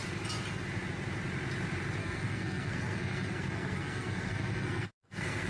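Steady low mechanical hum of background machinery, with a couple of faint clicks, broken by a brief drop to silence near the end.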